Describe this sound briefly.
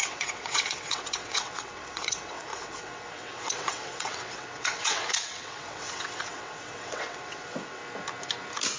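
Scattered sharp clicks and light metal knocks of a rebuilt spray gun and its fittings being handled, as it is set up for an air pressure test of its fluid section.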